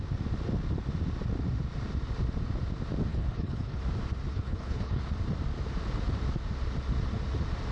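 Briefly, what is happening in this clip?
Motorcycle cruising steadily at highway speed: constant wind rush over the microphone, with the engine and road noise underneath.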